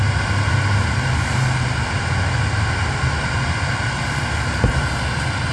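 Steady hiss and hum of FM radio static from a JR8 1010BT car stereo tuned to 87.5 FM, with weak reception on a short test antenna. A faint click comes about four and a half seconds in.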